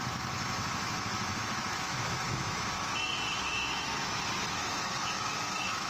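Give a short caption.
Small air-cooled petrol portable generator engine running steadily at constant speed.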